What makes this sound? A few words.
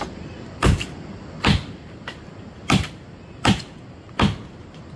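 chopping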